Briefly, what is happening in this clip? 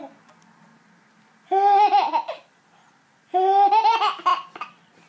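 A baby laughing in four high-pitched bursts.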